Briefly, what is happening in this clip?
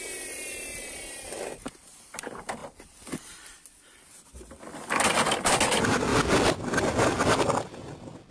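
Hollow plastic toys cracking and crunching under a car tyre rolling over gravel, in several separate crushes with abrupt cuts between them: a toy blaster, a small toy car and a toy bus.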